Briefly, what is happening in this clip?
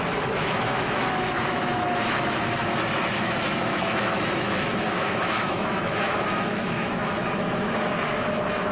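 Boeing 787-9 Dreamliner jet airliner passing close by.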